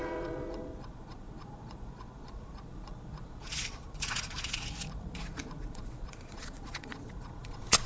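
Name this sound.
cigar lighting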